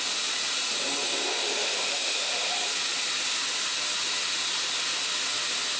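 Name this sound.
belt grinder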